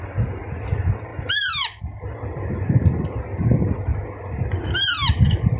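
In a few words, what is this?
parrot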